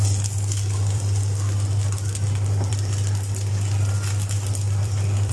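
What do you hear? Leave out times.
Vegetable chilla batter frying in oil on a non-stick tawa, a soft sizzle with light scraping as a wooden spatula is worked under its edge. A strong steady low hum runs underneath.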